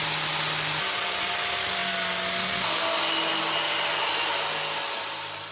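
Angle grinder with a red non-woven abrasive disc running against the steel of a rusty kukri blade, scouring off the rust: a steady motor whir under a grinding hiss. The tone shifts a couple of times, and it cuts off near the end.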